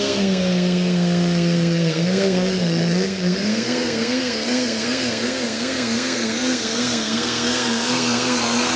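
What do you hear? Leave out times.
Turbocharged Pro Stock diesel pulling truck at full throttle hauling the pulling sled.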